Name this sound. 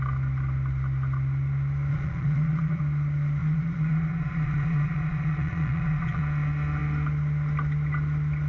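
boat engine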